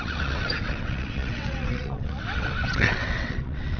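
Baitcasting reel being cranked to bring in a hooked fish, its gears whirring in spurts over wind and water noise. A few short falling squeals come near the middle, and a sharper, louder noise comes about three seconds in.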